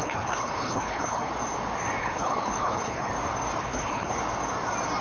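Steady, high-pitched trill of night insects over faint low background noise.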